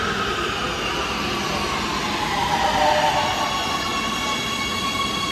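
Warsaw Metro Siemens Inspiro train pulling into an underground station and braking, its motor whine falling in pitch as it slows. Thin steady high tones join from about halfway through.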